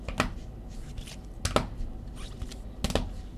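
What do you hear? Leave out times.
Rigid plastic card holders clicking against each other as a stack of cased trading cards is flipped through.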